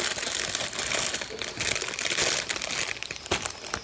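Packaging crinkling and rustling in irregular bursts as it is handled and rummaged through, with a couple of sharper clicks near the end.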